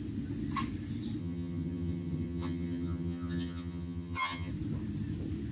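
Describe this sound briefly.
Steady high-pitched insect chorus.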